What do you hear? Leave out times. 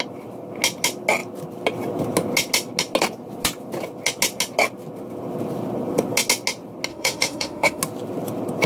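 Kitchen knife striking a cutting board in quick runs of sharp clicks as canned peach halves are chopped into cubes.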